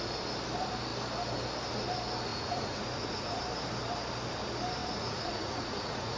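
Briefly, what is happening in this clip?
Night chorus of autumn insects (crickets, bell crickets, pine crickets and Mecopoda katydids) in a steady high ringing trill that swells now and then.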